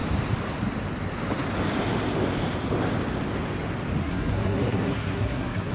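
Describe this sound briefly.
Steady wind rushing over the microphone, mixed with the wash of sea water.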